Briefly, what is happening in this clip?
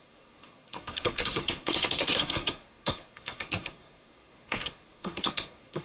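Typing on a computer keyboard: a few single keystrokes.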